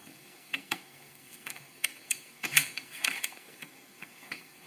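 Scattered light clicks and taps of a replacement LCD panel being handled and set into a Gateway laptop's lid, with a small flurry of them around the middle.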